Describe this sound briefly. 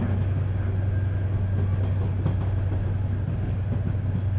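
Passenger train running at speed, heard from inside the carriage: a steady low hum under wheel-and-track noise, with a few louder clatters along the way.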